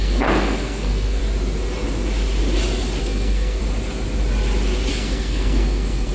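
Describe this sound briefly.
EVERLIFT CQD15K electric reach truck at work: a steady high electric whine over a low hum.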